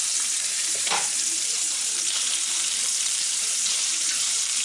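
Peeled shrimp sizzling in butter and olive oil in a frying pan, with a spatula stirring and turning them. There is one sharp knock about a second in.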